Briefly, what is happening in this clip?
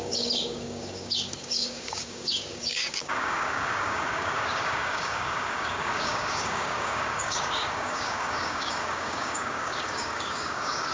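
Chickadees calling with many short, high chirps throughout.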